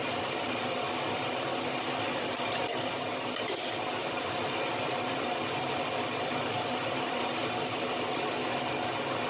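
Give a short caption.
Steady hiss with a faint hum as sugar melts in hot oil in a wok for caramel colour.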